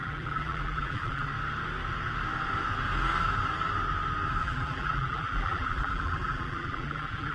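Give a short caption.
Polaris snowmobile running steadily at trail speed, its engine and track heard close from the rider's seat.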